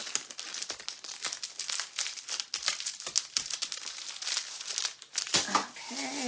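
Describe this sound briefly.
Plastic packaging crinkling and rustling in an irregular run of crackles as shopping is rummaged through and a plastic candy bag is handled.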